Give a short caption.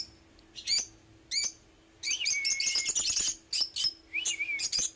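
Small caged parrots, lovebirds among them, chirping: many short, sharp, high chirps.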